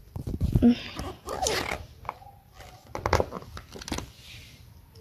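Pages of a picture book being turned: paper rustling and sliding, with a few light knocks from handling the book.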